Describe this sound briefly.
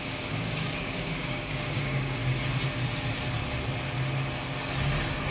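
Low background rumble with a steady hum and no speech.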